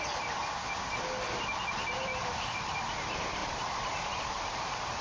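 Steady outdoor background hiss, with a quick run of short, high chirps starting about a second in and lasting a couple of seconds.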